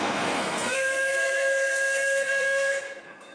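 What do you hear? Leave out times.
Steam locomotive hissing loudly with escaping steam.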